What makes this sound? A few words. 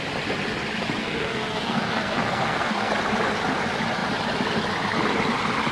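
stream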